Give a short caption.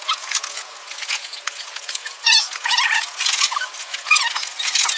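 Plastic radiator fan shroud being worked down into place in the engine bay, slowly and back and forth, giving repeated clicks, knocks and rattles of hard plastic.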